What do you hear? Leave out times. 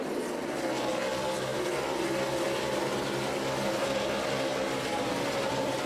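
A pack of NASCAR Cup stock cars' V8 engines running at race speed through a road course's curves. Several engines overlap and rise and fall in pitch as the cars lift, shift and pass.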